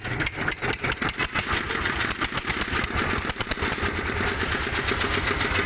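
Single-cylinder Chinese diesel engine running with a regular knocking beat. The beats come faster over the first two seconds or so, then settle into a steady run.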